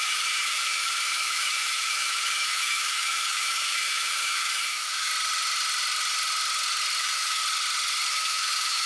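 Milling machine with a large fly cutter taking a cut across a lathe saddle's flat surface with coolant: a steady, high-pitched cutting hiss with a whine, its tone changing slightly about halfway through.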